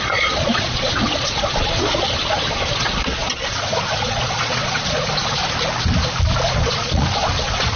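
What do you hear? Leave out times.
Water poured from a plastic dipper splashing into a plastic basin of dishes as they are rinsed.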